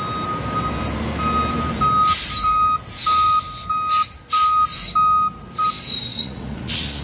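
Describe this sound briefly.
Automated side-loader garbage truck working.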